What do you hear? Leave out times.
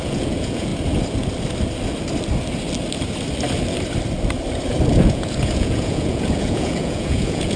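Wind buffeting the microphone over the rumble of a mountain bike rolling along a dirt trail.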